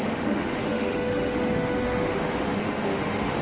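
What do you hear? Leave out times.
A steady, even rushing noise with a constant hum running through it.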